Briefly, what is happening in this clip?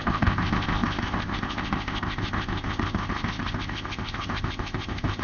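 A fishing boat's engine running steadily at low speed with an even, rapid chug.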